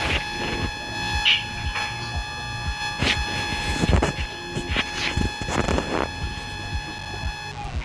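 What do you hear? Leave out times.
A steady, high buzzing tone with a stack of overtones, cut through by several sharp clicks and knocks.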